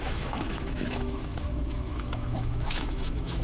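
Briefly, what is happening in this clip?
English Cocker Spaniel eating dry kibble from a plastic bowl: irregular crunching and small clicks.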